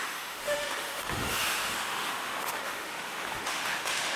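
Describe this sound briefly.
Ice hockey skate blades scraping and gliding on the ice in a steady hiss, with a few sharp clicks of sticks and puck.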